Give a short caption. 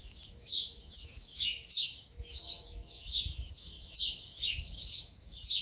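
Birds chirping.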